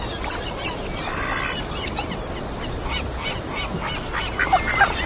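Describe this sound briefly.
Birds calling in short, scattered calls of several pitches, with a steady low hum beneath.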